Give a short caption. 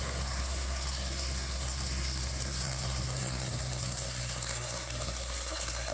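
Antique farm tractor's engine running at a steady pitch under load as it pulls a weight-transfer sled down the track.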